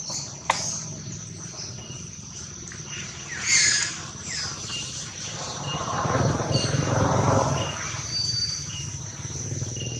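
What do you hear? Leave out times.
Steady high-pitched drone of insects.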